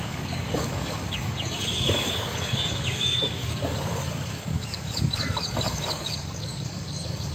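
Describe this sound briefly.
Small birds chirping in short repeated bursts over a steady low outdoor background noise, with a few faint knocks and splashes.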